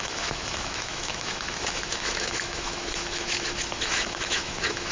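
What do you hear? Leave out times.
Rain falling on the fabric of a Luxe Hexpeak tent, with scattered sharp clicks of a knife and fork against a metal pan.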